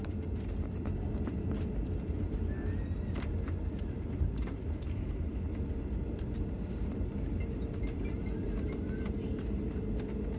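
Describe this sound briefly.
Jet airliner's engines and rolling rumble after landing.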